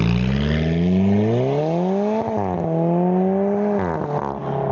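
Alfa Romeo 4C's turbocharged 1.75-litre four-cylinder, fitted with an aftermarket downpipe, sport catalyst and Titan exhaust, accelerating hard. The revs climb for nearly three seconds, drop sharply at an upshift, climb again, then ease off to a steady lower note.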